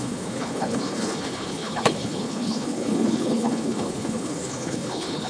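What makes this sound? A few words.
ambience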